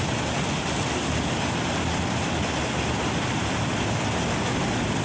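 Wind blowing steadily through palm trees, a continuous rushing with a low rumble of wind buffeting the microphone.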